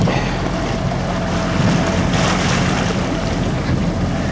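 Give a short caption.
Wind rushing over the microphone and sea water washing past the hull of a small sailing yacht under sail.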